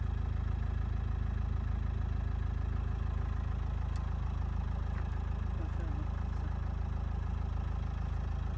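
An engine idling with a steady low drone, with a faint click about three and a half seconds in.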